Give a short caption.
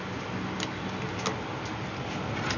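Steady background hum, with a few faint clicks as a phone's circuit board in its frame is handled and set down on a wooden workbench.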